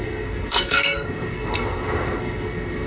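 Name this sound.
spoon and mug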